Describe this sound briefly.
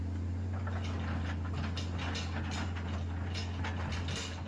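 Caterpillar 320CL excavator's 3306 diesel engine running with a steady low drone while it loads rock into a truck.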